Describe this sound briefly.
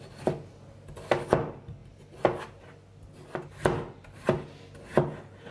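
A knife cutting peeled potatoes on a plastic cutting board.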